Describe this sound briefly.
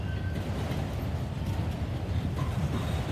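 CSX freight train of autorack cars rolling past: a steady low rumble of steel wheels on the rails, with a few sharp knocks as the cars go by.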